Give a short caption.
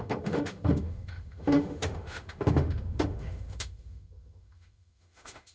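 Clunks, knocks and scraping of a heavy battery being lowered and set into a painted sheet-metal battery compartment, over a low rumble.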